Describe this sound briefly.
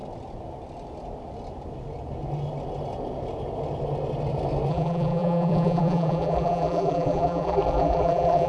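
Hi-rail pickup truck running along the rails on its road tyres and rail guide wheels, with a steady low hum.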